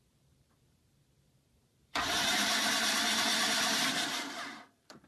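Starter motor of a VAZ-2109 (Lada девятка) cranking the engine for about three seconds, run by pressing the starter relay by hand instead of turning the ignition key. It starts abruptly about one and a half seconds in and dies away when the relay is released, followed by two faint clicks.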